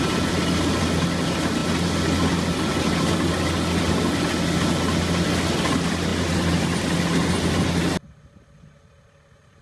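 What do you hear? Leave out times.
Kubota crawler combine harvester's engine and threshing machinery running loud and steady, heard from on board while it cuts rice.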